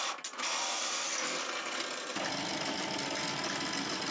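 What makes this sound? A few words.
drill press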